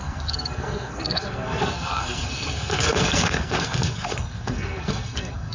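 A BMX bike and its rider crashing onto packed dirt about three seconds in: a short clatter of several sharp impacts.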